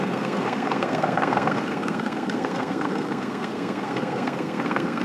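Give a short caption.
HO-scale model freight train rolling past: a steady rumble of wagon wheels on the track, with fine rapid clicking over the rail joints.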